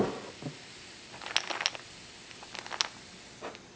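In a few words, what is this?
ice in glass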